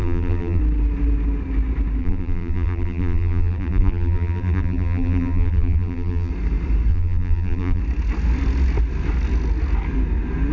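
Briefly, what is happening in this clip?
ATV engine running along a dirt trail, its pitch rising and falling as the throttle changes, over a constant deep rumble.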